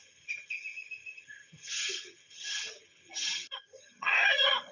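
Feathers being pulled by hand from a country chicken: three short tearing rustles, with a brief thin whistle before them. About four seconds in, a goat kid gives one loud, wavering bleat.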